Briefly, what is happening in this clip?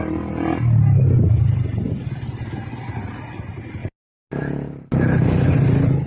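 Motor vehicle engine running with road noise.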